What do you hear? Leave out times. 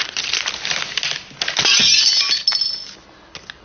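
A ream of A4 copy paper having its wrapper torn open and its sheets handled.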